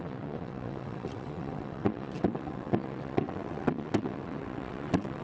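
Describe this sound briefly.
Aerial firework shells bursting in quick succession.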